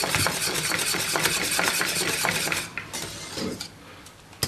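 A wire whisk beats thick cornmeal porridge in a stainless steel saucepan, with rapid wet stirring strokes and the wires clicking against the pot. The fast whisking stops about three seconds in, and after that only a few light clicks are heard.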